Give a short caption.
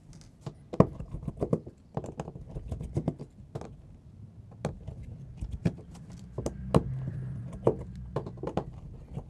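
Irregular small clicks and taps of hand tools on a smartphone's small plastic and metal parts as the cover over the mainboard is taken off.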